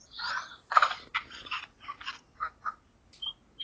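A faint, thin, broken-up voice over a phone line, too garbled to make out the words.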